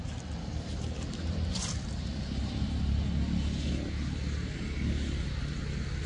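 Low engine rumble of a passing motor vehicle, swelling about one and a half seconds in and easing slightly near the end, with a brief rustle about one and a half seconds in.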